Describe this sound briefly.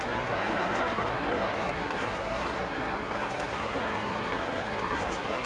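Steady rush of water washing at the shoreline as a cargo ship passes.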